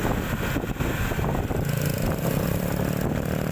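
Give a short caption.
Motorcycle engine running steadily at road speed, heard from the rider's seat, with wind and road noise; its pitch shifts a little as the speed changes.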